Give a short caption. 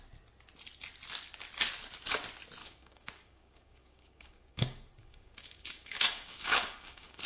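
Foil trading-card pack wrapper crinkling and tearing as a pack is ripped open by hand, in a run of irregular rustles with a few sharper rips.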